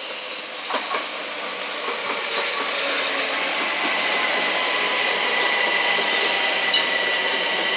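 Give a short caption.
London Overground Class 378 electric multiple unit coming in along the platform. The rumble of its wheels on the rails builds, with a steady high whine and lower whines that fall in pitch as it passes and slows.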